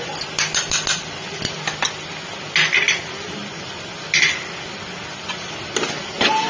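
Metal spoon clinking and tapping against steel cookware: a quick run of sharp clinks about half a second in, then single clinks every second or so.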